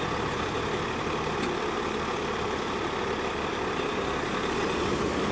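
Heavy-duty wrecker tow truck's diesel engine running steadily during a recovery, a loud, even engine noise.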